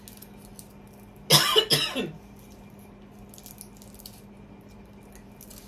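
A woman coughs twice in quick succession, about one and a half seconds in, over a steady low hum.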